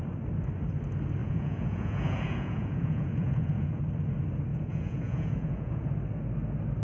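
Engine and road noise heard inside a moving vehicle's cabin: a steady low drone, with a brief rise in hiss between one and a half and two and a half seconds in.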